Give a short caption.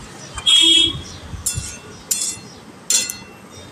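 Steel spatula knocking and scraping against a steel kadai while stirring a thin curry: a handful of sharp metallic clinks with brief ringing.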